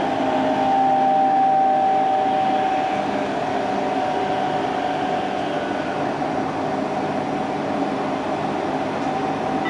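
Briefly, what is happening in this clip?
Odakyu 30000 series EXE Romancecar express train running, heard from the vestibule deck: steady rail and running noise with the hum of its traction equipment, and the onboard shop's refrigerator running.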